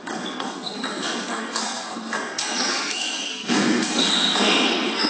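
Table tennis rally: the plastic ball clicking off paddles and the table in quick, irregular strikes, joined by ball hits from a neighbouring table. It gets louder and busier from about three and a half seconds in.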